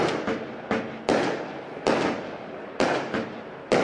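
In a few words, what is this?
firework cake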